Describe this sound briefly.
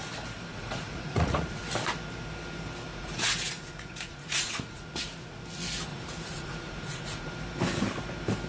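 Irregular knocks, bumps and scraping as a heavy man squeezes feet first through a small basement window, his body, jeans and boots rubbing and knocking against the window frame and the concrete sill. A steady hum runs underneath.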